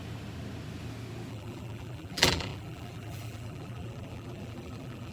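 An interior door in an RV bumps shut once, a single sharp knock about two seconds in, over a steady low hum.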